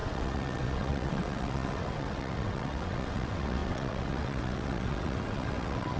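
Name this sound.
car horn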